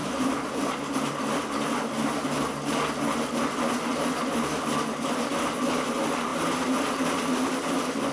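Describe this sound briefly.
Wooden slat-belt dog treadmill running under a dog.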